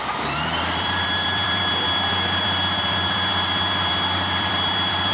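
Amdac Carmichael Cobra 2 airport crash tender's engine revving up about half a second in and then holding high, steady revs to drive the fire pump feeding the boom nozzle. A high whine rises with it and holds steady.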